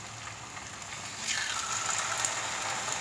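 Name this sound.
frying pan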